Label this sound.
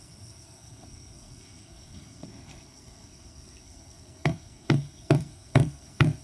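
insects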